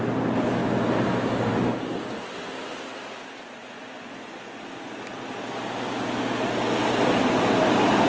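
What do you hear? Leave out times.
Steady machinery noise of a busy airport apron beside parked jet airliners, a low droning hum with a few steady tones.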